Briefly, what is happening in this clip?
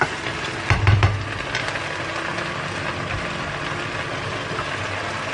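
Risotto rice and chorizo sizzling in a nonstick frying pan as the liquid cooks off, the cue to add more stock.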